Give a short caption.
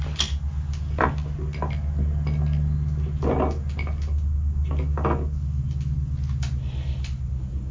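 Cooking sounds of metal utensils and cookware clinking, knocking and scraping in scattered clicks, over a steady low hum.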